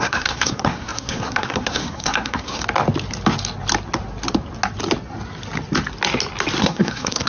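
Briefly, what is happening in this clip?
Hands squeezing, poking and stretching soft green slime in a plastic tub: a dense run of small sticky pops and crackles.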